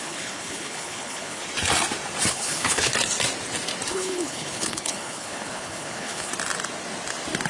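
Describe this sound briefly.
A large knife blade cutting into a green plant stalk, with dry papery sheaths crackling and tearing.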